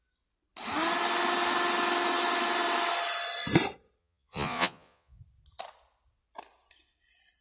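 Parkside cordless drill spinning up and drilling a small hole through the wall of an orange plastic pipe, its motor whine steady for about three seconds before it stops with a click. A few short knocks and clicks follow.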